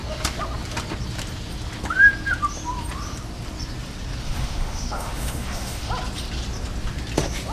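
Cloth rubbing and scrubbing over a truck's wet chassis, with scattered small clicks of handling. About two seconds in comes a short high chirp that rises and falls, the loudest sound, and a few fainter chirps follow later.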